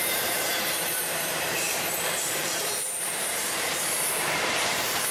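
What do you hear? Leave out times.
A double-stack intermodal freight train's well cars rolling past: steady noise of steel wheels on rail, with no break.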